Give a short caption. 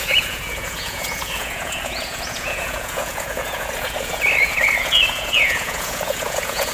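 Water gushing steadily from an irrigation pump's outlet pipe into a muddy field channel, with small birds chirping in short bursts of rapid high notes several times over it.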